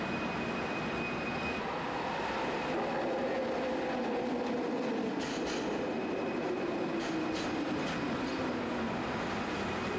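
Monorail train running with a steady rush of noise and a motor whine that falls steadily in pitch over several seconds, as the train slows into a station; a few light clicks come about halfway through.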